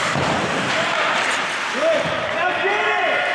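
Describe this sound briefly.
Indistinct shouting voices at an ice hockey game.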